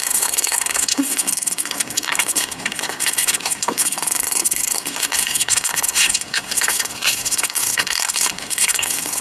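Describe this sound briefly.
Wooden float and steel trowel scraping and rubbing across wet deck mud (sand-and-cement mortar) as the shower pre-slope is packed and smoothed: a dense, gritty scratching broken by many small clicks.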